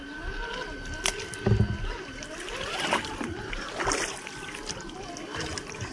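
Traxxas TRX-4 Sport RC crawler wading through a shallow stream: its electric motor and gears whine, rising and falling in pitch with the throttle, over splashing, sloshing water, with a low thump about one and a half seconds in.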